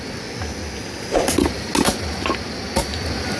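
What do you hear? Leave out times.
Knife chopping on a wooden log.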